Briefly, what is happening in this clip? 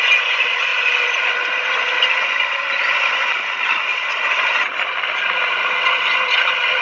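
Crawler bulldozer working: a steady engine note with scattered clicks and clanks from its steel tracks and running gear.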